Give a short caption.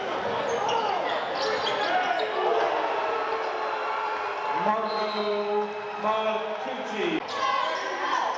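Basketball game sounds in a gymnasium: a ball dribbling and bouncing on the hardwood floor amid the chatter and shouts of players and spectators, echoing in the large hall.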